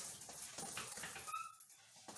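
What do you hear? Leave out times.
Gloved punches landing on a hanging heavy punching bag in a quick, uneven run of thuds, the bag's hanging chain jingling.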